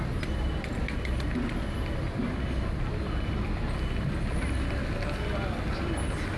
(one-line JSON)
{"title": "Ruifang Station, New Taipei City - Square", "date": "2012-11-13 18:45:00", "latitude": "25.11", "longitude": "121.81", "altitude": "63", "timezone": "Asia/Taipei"}